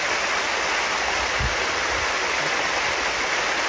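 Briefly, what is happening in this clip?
Rain-swollen arroyo rushing over rocks and a small cascade: a loud, steady rush of water.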